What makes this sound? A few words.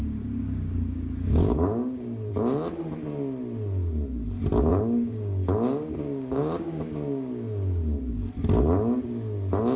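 car exhaust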